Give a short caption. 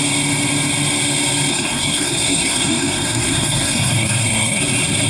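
A small boat's engine running steadily at cruising speed, with the rush of water and wake against the hull.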